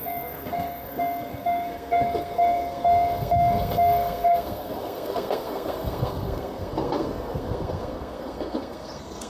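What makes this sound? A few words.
train crossing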